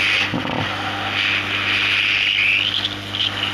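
Hot air rework station blowing on a phone circuit board to melt the solder on a SIM card reader's pins: a steady hiss of air that swells and fades as the nozzle is moved about, over a low steady hum.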